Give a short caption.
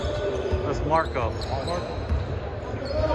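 A basketball bouncing repeatedly on a hardwood gym floor during play, with voices echoing around a large indoor hall.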